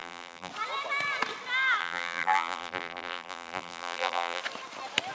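Footballers shouting during play on a five-a-side pitch, with a few short sharp knocks of the ball being kicked.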